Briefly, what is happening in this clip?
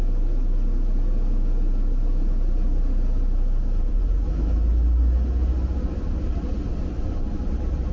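City bus driving along a street, heard from inside the cabin: a steady low engine and road rumble.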